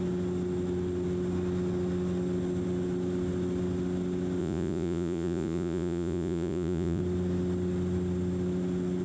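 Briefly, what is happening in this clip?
Cabin drone of a DHC-8 Q400's twin Pratt & Whitney PW150A turboprops and six-blade propellers in climb after takeoff: a steady low hum with a few higher tones above it.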